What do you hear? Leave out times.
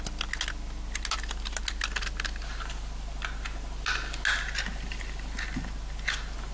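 Small sharp clicks and taps of a precision screwdriver working tiny screws out of a DJI Mavic Pro's plastic shell part, with the screws and plastic set down on a hard tabletop.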